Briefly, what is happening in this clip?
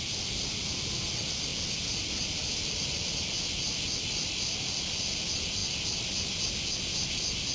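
Chorus of cicadas.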